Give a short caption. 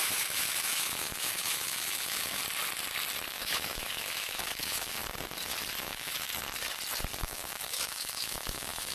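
Undulated surf clams stir-frying in hot lard and garlic.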